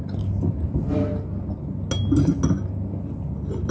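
A person chewing a mouthful of noodle soup, then a metal spoon clinking several times against a ceramic bowl about two seconds in, with another clink near the end.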